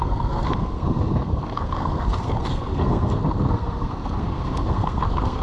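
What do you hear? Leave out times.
Mountain bike descending a dirt singletrack at speed: steady tyre rumble over the trail, sharp rattles from the bike, and wind buffeting the camera microphone.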